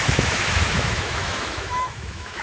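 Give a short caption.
Small sea waves washing in the shallows, with wind buffeting the microphone.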